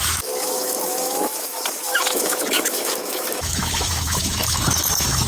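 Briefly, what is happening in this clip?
Garden hose spraying water over a horse's head and coat, a steady hiss of water with splashing and trickling.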